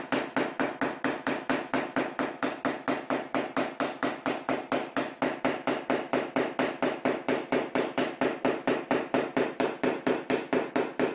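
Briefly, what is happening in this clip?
A small hammer tapping rapidly and evenly on a white knockdown punch held against a Nissan Teana door's steel skin: paintless dent repair tapping down the high spots.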